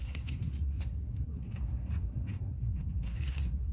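Kitten biting and chewing a small fish: a string of irregular, crunching clicks.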